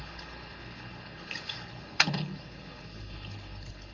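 A few sharp clicks and one louder knock about two seconds in, over a low steady hum.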